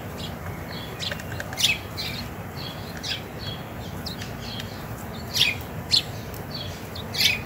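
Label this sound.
bird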